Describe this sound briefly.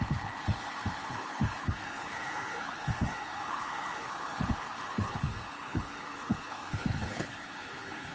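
Electric heat gun blowing steadily, a constant fan-and-air hiss.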